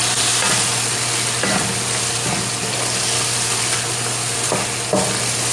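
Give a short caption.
Spiced tomato masala sizzling in hot oil in a pot while a wooden spoon stirs it, with a few light knocks of the spoon against the pot.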